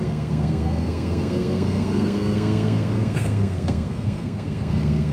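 Car engine and road noise heard from inside a moving car's cabin: a steady low drone that swells a little through the middle.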